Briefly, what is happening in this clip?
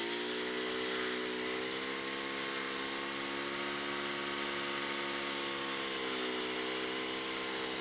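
Small 64 cc engine of a Quest Q3 mini held at high revs during a burnout, its pitch wavering slightly and dipping briefly a couple of times, over a steady loud hiss.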